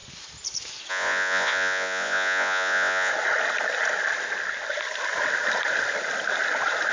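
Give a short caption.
A quiet outdoor background with a few light clicks.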